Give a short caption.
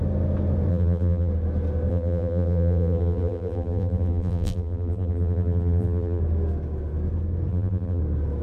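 Detroit Diesel Series 50 engine and Allison transmission of a 1999 New Flyer D40LF bus, heard from on board: the engine and drivetrain tones fall as the bus slows.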